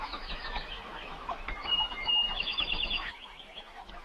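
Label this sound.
birds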